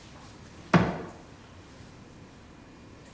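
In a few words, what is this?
dart impact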